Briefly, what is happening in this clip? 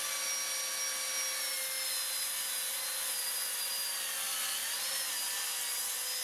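HiKOKI 36 V brushless plunge-cut track saw, powered through its AC adapter, running along its guide rail and cutting through timber with a dust extractor hooked up.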